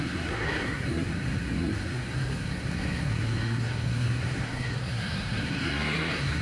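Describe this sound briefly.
Motorcycle engines running.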